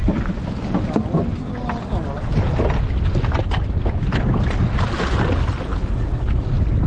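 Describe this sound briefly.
Boat's outboard motor running, with wind buffeting the microphone and water splashing and churning beside the hull.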